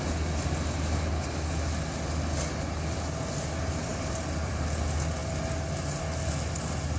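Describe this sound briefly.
NSG 930 Deluxe combine harvester running steadily while harvesting: a steady, loud low engine hum with the noise of its belt-driven threshing machinery, heard up close.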